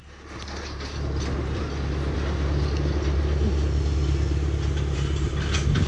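Small farm tractor towing a little trailer, its engine running with a low steady hum that grows louder over the first two seconds as it comes up the road, then holds.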